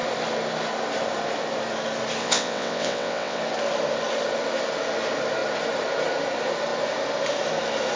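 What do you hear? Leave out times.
Handheld hair dryer blowing steadily with a low hum under the airflow. There are a few brief ticks.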